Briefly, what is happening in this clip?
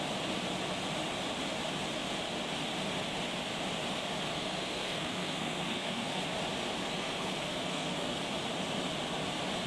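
Steady, even hiss-like din of an automatic bottling machine running, with no separate clinks or rhythm.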